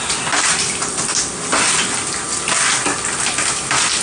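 Hands tossing and squeezing seasoned raw chicken strips in a metal baking pan: faint, irregular wet squishes and slaps.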